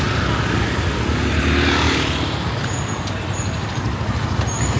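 Urban street traffic: a steady low rumble of passing vehicle engines and road noise, with a few short, high-pitched chirps in the second half.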